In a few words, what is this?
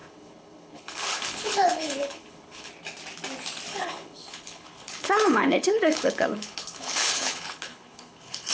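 child voice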